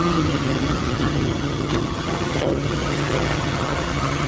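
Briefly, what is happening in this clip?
1979 Chevrolet Impala's 305 small-block V8 idling steadily.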